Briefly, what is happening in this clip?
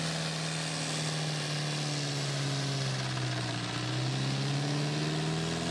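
Blue Ford farm tractor's diesel engine running and revving, its pitch sliding up and down.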